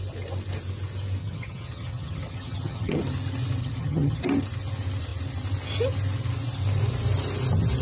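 Breaded chicken fillets frying in shallow oil in a wok: a steady sizzle, with a few sharp pops standing out.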